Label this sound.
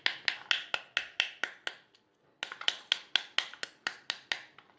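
pomegranate tapping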